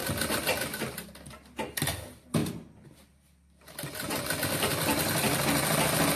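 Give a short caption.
Sewing machine stitching a seam through cotton fabric, with the needle clattering rapidly.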